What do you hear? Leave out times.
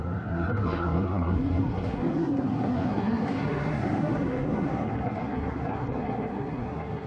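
A convoy of heavy trucks hauling construction machinery passes close by on a highway: a loud, steady rush of engines and tyres.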